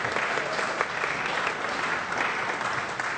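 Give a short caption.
A church congregation and choir applauding.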